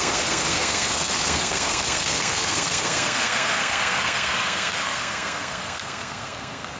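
Heavy rain pouring down steadily. About four seconds in, a Chevrolet HHR's tyres splash through a flooded street while the rain is quieter. A single sharp click comes about six seconds in.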